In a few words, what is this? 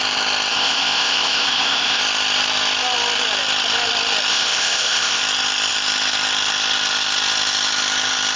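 power sprayer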